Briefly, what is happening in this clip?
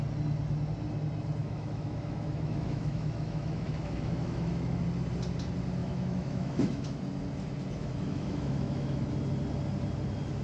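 City bus engine running, heard from inside the passenger cabin.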